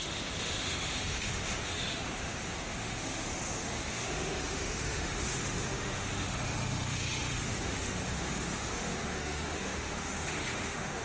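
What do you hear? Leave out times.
Light road traffic: a steady rumble of road noise.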